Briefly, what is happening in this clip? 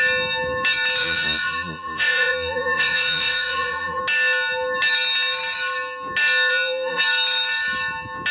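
Brass steam-locomotive bell rung by its pull rope.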